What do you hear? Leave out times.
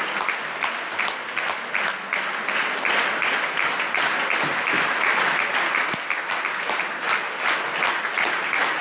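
Concert audience applauding: a dense, continuous patter of many hands clapping.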